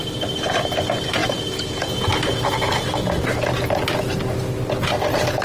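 A small scoring tool scratching and clicking against a wet clay spout, being scored for attaching: a run of faint, irregular scrapes and ticks over a steady low room hum.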